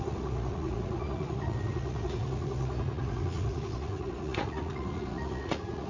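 Air compressor for spray painting running steadily, a continuous low motor drone, with two sharp knocks about a second apart late on.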